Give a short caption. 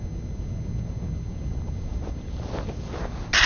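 Wind rumbling on the microphone of a quadcopter's camera resting in grass, with a faint steady high whine.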